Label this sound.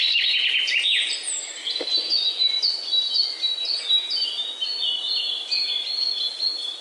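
bird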